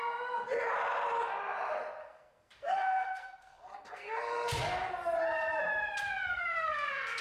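Kendo kiai: several practitioners yelling long, drawn-out shouts, one of them sliding down in pitch over the last three seconds. From about four and a half seconds in come sharp cracks of bamboo shinai strikes and the thud of a stamping foot on the wooden floor.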